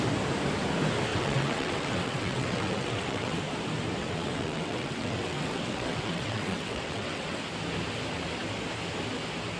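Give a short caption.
Muddy floodwater rushing past a concrete sluice gate: a steady rush of water that grows gradually fainter.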